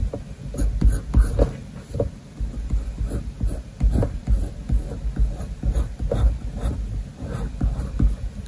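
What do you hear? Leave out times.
Dark green coloured pencil scratching on sketchbook paper in short, quick shading strokes, faint.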